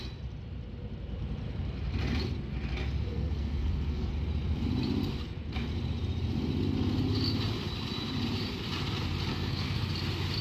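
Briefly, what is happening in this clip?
Honda GX690 V-twin engine of a Tsuzumi TMG36 ride-on power trowel running steadily as the machine is driven around with its rotors turning.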